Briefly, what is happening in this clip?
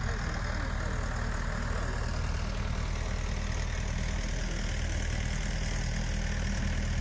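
Engine of a self-propelled boom sprayer running steadily as it moves through the crop.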